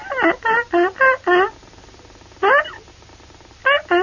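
A run of about eight short, high squeaks, each bending in pitch, coming quickly over the first second and a half, then one near the three-second mark and one at the end, as the clay figure is rubbed clean with a gloved hand.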